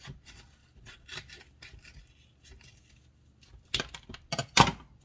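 Kitchen scissors cutting open a shelf-stable tofu carton: a run of small snips and rustles of the carton, then three louder sharp cuts a little after four seconds in, the last the loudest.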